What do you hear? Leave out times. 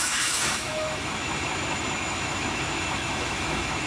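Semi truck's diesel engine running steadily while the air system hisses in several short bursts.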